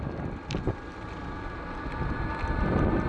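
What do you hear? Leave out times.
Rolling noise of the vehicle carrying the camera as it travels over brick paving.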